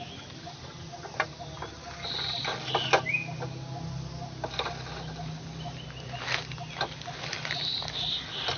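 A few sharp clicks and taps from a clear plastic insect box being handled, with short high bird chirps in the background, two of them sliding downward in pitch.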